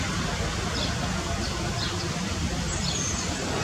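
Steady outdoor background hiss with a low rumble, and a few faint, short high chirps or squeaks scattered through, one of them a brief glide about three seconds in.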